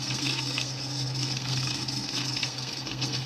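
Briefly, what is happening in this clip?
Anet E16 3D printer running a print.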